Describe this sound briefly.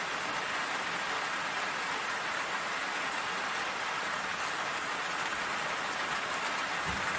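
Steady rain falling, with two brief swells where it gets a little louder and a couple of faint low thuds.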